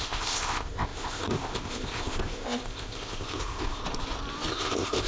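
Honeybees buzzing around an opened hive, a wavering hum heard most clearly from about one and a half seconds in, with scattered clicks and rustles from the ratchet strap being handled.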